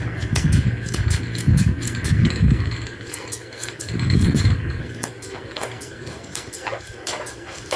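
Straight grooming shears snipping through a standard poodle puppy's thick coat, quick crisp snips at about three to four a second that stop just before the end. Low rustling bumps come now and then in the first half, the loudest about four seconds in.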